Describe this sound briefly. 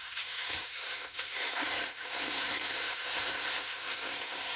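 Kitchen handling sounds: rustling.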